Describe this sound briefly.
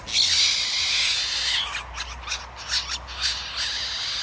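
A red-billed blue magpie fledgling's harsh, rasping begging calls to its parents.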